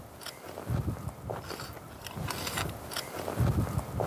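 A spading fork working loose garden soil: the tines are pushed a few inches in and lifted, with soft crunching of crumbling earth and a couple of low thumps, one about a second in and one near the end.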